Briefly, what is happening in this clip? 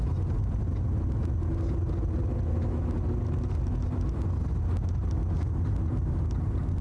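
Car engine and road rumble heard from inside the cabin while driving, with a heavy steady low drone.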